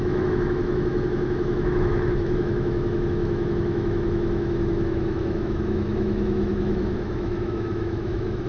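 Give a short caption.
Mercedes-Benz O405 N2 city bus's diesel engine running at a steady, slightly wavering pitch. A few short rushing noises come and go over it.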